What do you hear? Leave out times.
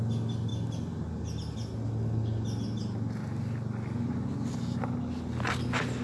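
A steady low machine hum.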